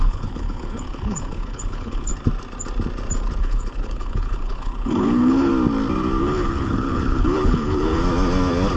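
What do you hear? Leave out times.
Husqvarna TX 300 two-stroke dirt bike engine revving up and down repeatedly.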